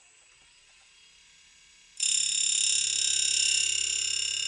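Tool grinder's spinning wheel running quietly, then about two seconds in it bites into the end of a 5/8-inch two-flute end mill, setting off a loud, steady, high-pitched ringing whine with a fast pulse as the primary cutting angle is ground.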